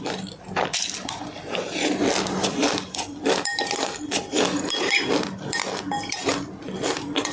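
Close-up crunching and chewing of a mouthful of sesame seeds with passionfruit, a rapid irregular crackle of small bites. A utensil clinks against a dish a couple of times, about three and a half and four and a half seconds in.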